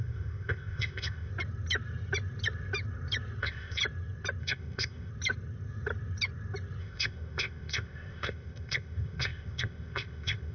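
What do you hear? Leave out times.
Peregrine falcons calling during a feeding at the nest.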